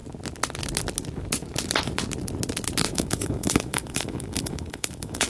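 Wood fire crackling: irregular sharp pops and snaps, the loudest about one and a half seconds in, over a low steady noise.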